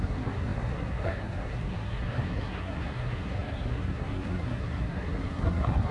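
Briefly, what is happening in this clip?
Steady low outdoor rumble by the sea.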